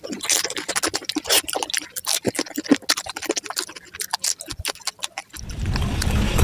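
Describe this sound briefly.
Close-miked eating: crisp crunches and chewing of raw green chillies and panipuri shells, a rapid run of sharp crackling clicks.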